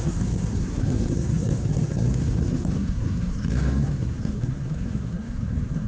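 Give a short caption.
Trials motorcycle engine running off-road.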